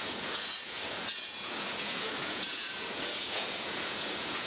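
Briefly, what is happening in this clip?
Union Pacific freight train's boxcars and covered hoppers rolling past close by, wheels running on the rails with a loud, steady noise.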